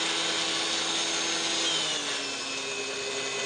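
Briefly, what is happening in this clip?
DeWalt DW735 portable thickness planer, fitted with a Shelix helical carbide cutterhead, running steadily and planing boards fed through end to end.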